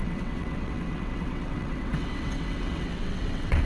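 Heuliez GX 137 Euro 6 diesel city bus under way, heard from inside: a steady hum of engine and drivetrain with a faint high whine, and one sharp knock near the end.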